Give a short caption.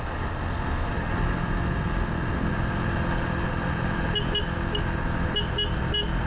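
Splendor motorcycle running steadily on the road, with heavy wind noise on the microphone.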